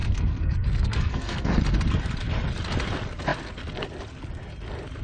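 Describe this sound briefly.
Bicycle riding: wind buffeting the microphone as a low rumble, with frequent short clattering knocks from the bike.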